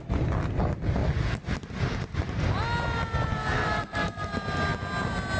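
Fireworks display: a rapid stream of bangs and crackles over a dense low rumble. About three seconds in, a long pitched tone rises sharply, then holds and sinks slowly.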